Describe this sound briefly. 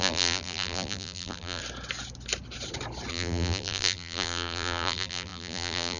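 A folded sheet of origami paper being handled and pinched into shape: soft, irregular rustling and crinkling with many small ticks and scrapes as the creases are pressed.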